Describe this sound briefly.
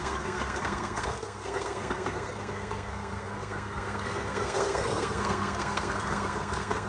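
Cast-iron size-32 twin-belt-driven meat grinder running steadily, its electric motor humming while fish heads and bones are forced through the auger and crushed out through a coarse plate.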